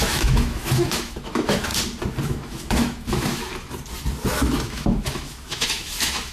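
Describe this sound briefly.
Cardboard shipping box being opened by hand: flaps pulled back and the packing and papers inside handled, giving a string of irregular rustles, scrapes and knocks.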